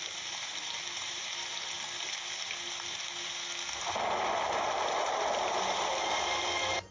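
Rain falling steadily, joined about three and a half seconds in by a louder rumble of thunder; both cut off suddenly near the end.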